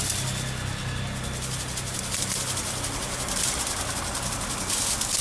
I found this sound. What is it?
The rustling sound is created by shaking dried flowers.